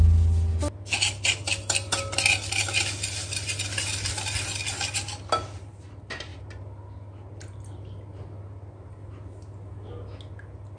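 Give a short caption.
Wire balloon whisk beating egg and sugar in a bowl by hand.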